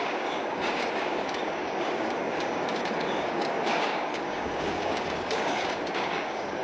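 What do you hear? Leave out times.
Pullman Standard R46 subway car running at speed through a tunnel, heard from inside the car.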